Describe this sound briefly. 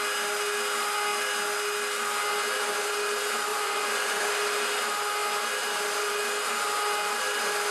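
WorkBee CNC router's spindle running with a steady whine while a small end mill cuts into 6061 aluminium plate.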